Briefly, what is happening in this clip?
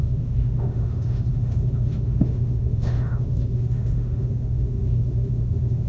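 Steady low hum with a faint, thin steady tone above it, and a few faint soft sounds of a hot drink being sipped from a paper cup.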